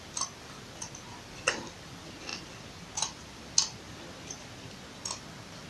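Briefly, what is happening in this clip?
Scissors snipping around a small paper cut-out.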